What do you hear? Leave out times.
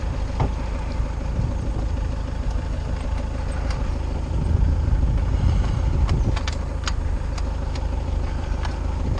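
Pickup truck engine running with a steady low rumble.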